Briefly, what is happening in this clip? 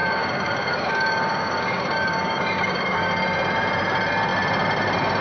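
Level-crossing warning signal ringing in a steady repeating on-off pattern.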